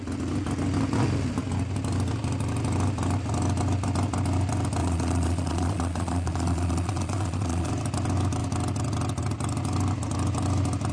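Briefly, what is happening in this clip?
Drag-racing motorcycle engine running loud and steady.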